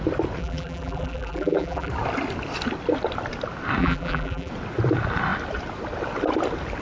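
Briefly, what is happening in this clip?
Small sea waves lapping and sloshing against shoreline rocks.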